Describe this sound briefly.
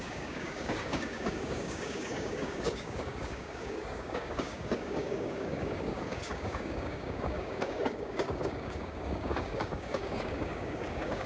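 Steam-hauled railway carriages running along the line, wheels clicking over the rail joints over a steady rumble.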